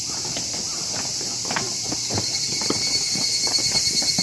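Footsteps on a hard path, short irregular knocks that come faster and louder in the second half, over a steady high hiss.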